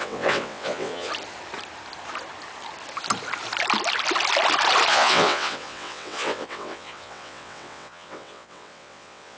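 Water sloshing and splashing against a wooden post, swelling for about two seconds midway. A few knocks on wooden planks, like footsteps on a dock, come about half a second in.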